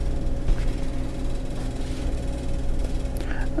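Room tone: a steady low hum, with a faint click near the end.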